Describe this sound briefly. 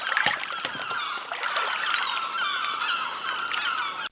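A flock of geese honking, many overlapping calls.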